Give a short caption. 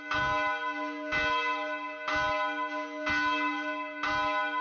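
Swinging church bell ringing.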